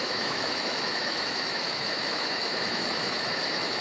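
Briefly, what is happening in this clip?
Steady outdoor ambience of crickets chirping in a fast, even pulse over a constant rush of flowing creek water.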